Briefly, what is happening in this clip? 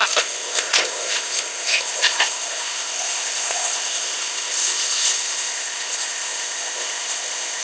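Scattered clicks and knocks of handling and gear at an open car door, picked up by a body-worn camera's microphone.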